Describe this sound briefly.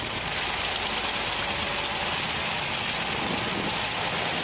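Seppi forestry mulcher on a Fendt 936 tractor working at full depth, its rotor grinding soil, stumps and brush into the ground. It makes a loud, steady grinding rush over the tractor engine running under heavy load.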